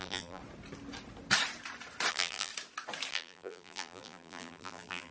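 Footsteps crunching and clinking over broken glass and debris on a hard floor: a run of irregular sharp crunches, loudest around one and a half to two and a half seconds in.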